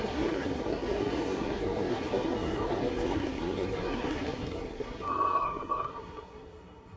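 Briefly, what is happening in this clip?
HO-scale model train running along the layout track: a steady rumble of motor and wheels on the rails.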